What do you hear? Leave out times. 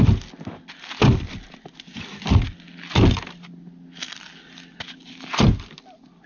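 Split firewood pieces knocked together and set into a plastic sled: a series of sharp wooden thunks and knocks.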